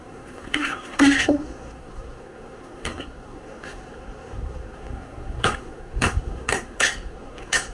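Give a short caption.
Metal spoon and ladle clinking, knocking and scraping against a stainless steel stockpot and a glass canning jar with its funnel as apple pie filling is scooped from the pot into the jar. Scattered clinks throughout.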